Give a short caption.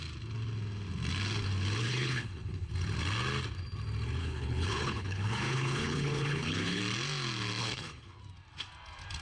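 Rock bouncer buggy engine revving hard in repeated throttle blips, its pitch swinging up and down under load on a steep dirt hill climb.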